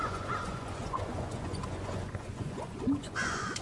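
A bird caws once, starting about three seconds in, over steady low background noise with faint crackles.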